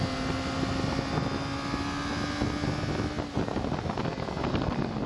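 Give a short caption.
Sport motorcycle engine heard from an onboard camera, with heavy wind rush while it brakes from high speed and the engine pitch drops in steps as it downshifts.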